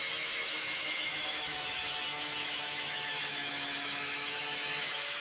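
Angle grinder grinding the edge of a steel axe head. The motor runs steadily under load, its whine wavering slightly in pitch, over the harsh hiss of the disc on the metal.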